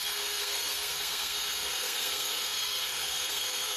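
Handheld power drill boring a 3/8-inch hole through doubled wooden joists to take a carriage bolt. It kicks in abruptly and runs steadily at one speed.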